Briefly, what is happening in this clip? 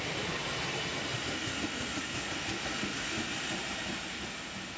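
Freight train of empty bogie tank wagons rolling past at speed.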